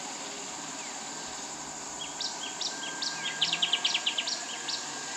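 A small bird calling in a series of sharp, high chirps that begin about two seconds in and quicken into a rapid trill of about eight notes before stopping near the end, over a steady outdoor background hiss.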